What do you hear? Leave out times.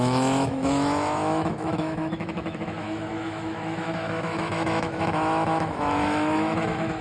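BMW E30's engine revving hard, its pitch rising and falling again and again as the car is spun in circles, with tyres squealing and skidding under wheelspin.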